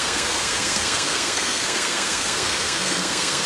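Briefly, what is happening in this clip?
Swollen, fast-flowing stream rushing with a steady wash of water noise.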